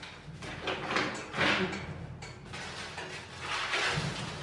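A few short scraping sounds, unevenly spaced: a utensil worked against a wok on a gas stove.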